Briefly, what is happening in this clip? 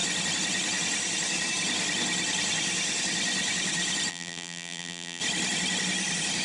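Pet food puffing machine (extruder) running steadily: an even machine noise with steady high-pitched whining tones over it.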